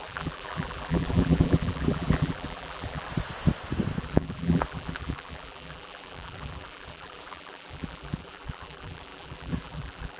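Steady rush of a mountain river under low, irregular bumps and rustles of movement in brush close to a handheld camera's microphone. They are heaviest between about a half and four and a half seconds in, then thin out.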